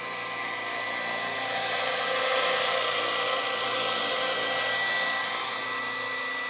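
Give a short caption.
Align T-Rex 600 radio-controlled helicopter spooling up.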